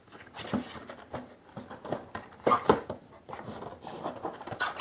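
A cardboard Funko Pop box being opened by hand: the top flap lifted and the plastic insert holding the figure slid out. This makes a series of short, light scrapes and taps of cardboard and plastic.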